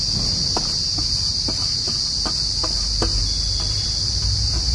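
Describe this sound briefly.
Steady high chirring of crickets, with a run of light taps and clicks as sliced onions are tipped and scraped off a steel plate into a clay kadhai.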